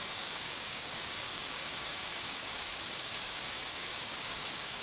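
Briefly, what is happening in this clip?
Corded electric drill running steadily at speed, spinning an engine valve chucked in it while carbon deposits are scraped off the valve by hand: a continuous high-pitched, hiss-like whine.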